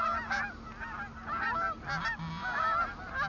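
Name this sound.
goose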